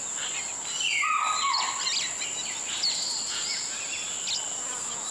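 Wild birds calling, with several short falling notes in the first couple of seconds and fainter calls after, over a steady high-pitched insect drone.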